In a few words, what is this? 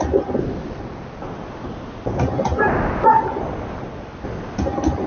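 mouse click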